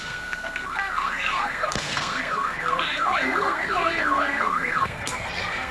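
Car alarm cycling through its patterns: a steady tone, then a fast up-and-down wail about twice a second for about four seconds, changing to another pattern near the end. Black-powder musket shots crack through it about two seconds in and again near the end.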